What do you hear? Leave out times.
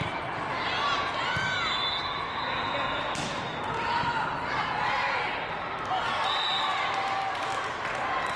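Indoor volleyball play in a large, echoing hall: sneakers squeaking on the wooden court, sharp slaps of the ball, and voices of players and spectators throughout.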